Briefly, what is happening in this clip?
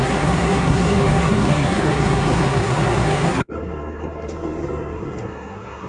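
Heavy truck engine running steadily and loud, with a steady tone over its low rumble.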